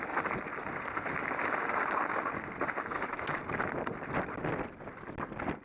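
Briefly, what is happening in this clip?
Mountain bike riding down a loose rocky gravel trail: tyres crunching over stones with many small rattles and knocks from the bike, and wind buffeting the microphone.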